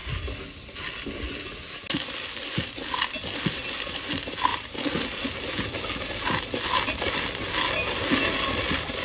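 Snails in their shells sizzling in a hot aluminium pot while being stirred with wooden chopsticks, the shells and chopsticks clicking against each other and the pot. The sizzle picks up about two seconds in.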